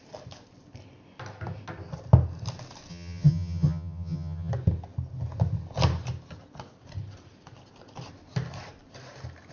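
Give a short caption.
A cardboard trading-card blaster box being torn open and its packs pulled out and set down on a wooden table: irregular tearing, rustling and small knocks, with a few sharper knocks.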